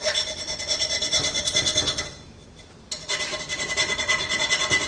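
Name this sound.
grinder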